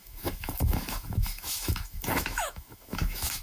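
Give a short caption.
Papillon puppies play-fighting.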